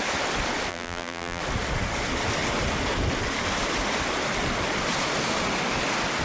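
Steady rushing wash of wind and water, like small waves, even throughout and a little brighter in the second half.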